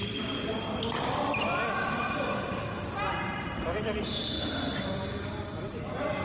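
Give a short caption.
Badminton rally in a large indoor hall.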